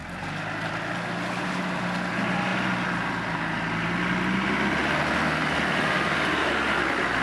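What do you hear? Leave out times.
An off-road 4x4 engine revving up and down under load as the vehicle pushes through brush close by.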